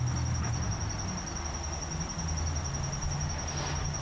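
Steady high-pitched trill of an insect, a fast, even pulsing held on one pitch, over a faint low rumble.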